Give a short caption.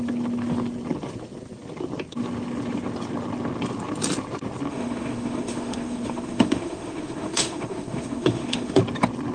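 Liquid simmering and bubbling in a small saucepan on an electric cooktop.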